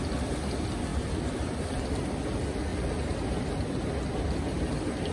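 Steady rushing of hot-spring water, an even noise with a low rumble underneath.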